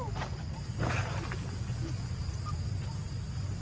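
Forest ambience: a steady high-pitched insect drone over a low rumble, with a couple of short falling chirps near the start and a brief rustle about a second in.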